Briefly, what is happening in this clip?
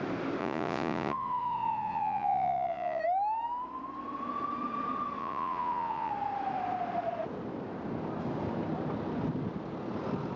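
An emergency vehicle siren wailing.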